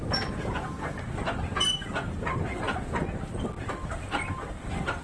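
Pedal boat underway: its pedal crank and paddle-wheel mechanism clacking in a steady rhythm of about three knocks a second over a continuous low rumble of churning water.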